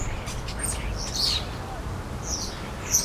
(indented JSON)
{
  "title": "Poznan, Piatkowo distrtict, Chrobrego housing estate - a tree possessed by birds",
  "date": "2012-09-21 12:43:00",
  "description": "quite surprised to hear such variety of bird chirps in the middle of the city around cars, apartment buildings and ambulance alarms",
  "latitude": "52.45",
  "longitude": "16.92",
  "altitude": "93",
  "timezone": "Europe/Warsaw"
}